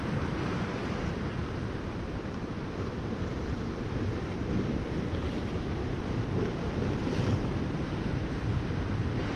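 Ocean surf washing over rocks at the shoreline, a steady rushing, with wind buffeting the microphone. One short knock near the end.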